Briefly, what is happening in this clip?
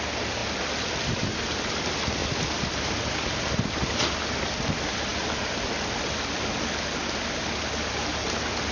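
Steady rushing splash of a small garden-pond waterfall pouring over rocks, with a few faint brief ticks on top.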